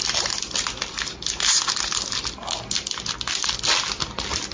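Foil wrapper of a 2023 Bowman baseball card pack crinkling and tearing as it is peeled open by hand, a dense run of irregular crackles.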